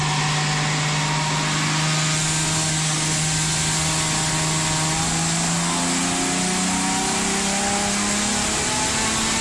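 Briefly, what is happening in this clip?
Chrysler Hemi 265 straight-six with triple Weber carburettors and a cold-air intake box, running under load on a chassis dyno through a power run, its pitch rising slowly and steadily.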